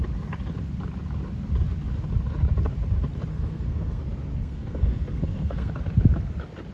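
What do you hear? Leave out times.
Gusty wind buffeting the microphone.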